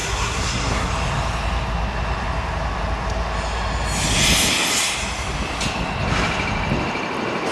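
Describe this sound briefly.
CSX diesel locomotive rolling slowly past, its engine giving a steady low rumble while the wheels squeal in thin, steady high tones.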